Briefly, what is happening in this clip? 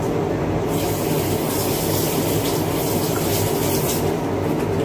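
A lidded pot of chicken cooking on the stove under a running kitchen range-hood fan, with a steady hum and a dense watery rush throughout.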